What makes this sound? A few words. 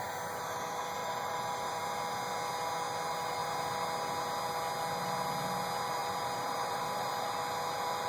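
heat gun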